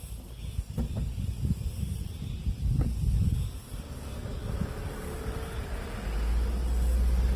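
A small truck approaching along the road below: its engine and tyre noise builds from about four and a half seconds in and is loudest near the end. Under it, a low fluctuating rumble on the microphone with a couple of faint knocks, and a faint high insect buzz.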